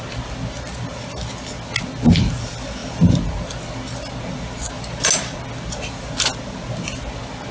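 Small handling sounds of ribbon, needle and thread during hand-sewing: a few faint clicks and two soft bumps, with one sharp click a little past halfway.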